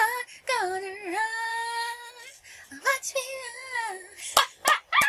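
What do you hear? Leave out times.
A woman's high voice singing wordlessly in short, sliding phrases.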